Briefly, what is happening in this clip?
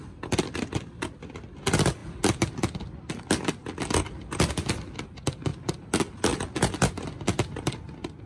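Fireworks display: shells launching and bursting in a rapid, continuous barrage of sharp bangs over a low rumble.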